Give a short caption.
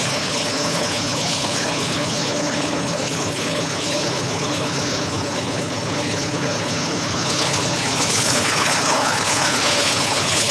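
Train's diesel locomotives running, a steady engine drone with a constant hum.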